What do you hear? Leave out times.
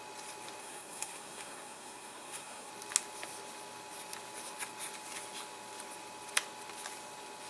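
Thin metal sheet and foil wrapping being peeled and bent off a DJI Phantom 4 battery's lithium cell pack by gloved hands: faint crinkling and small clicks, with three sharper snaps spread through, over a faint steady hum.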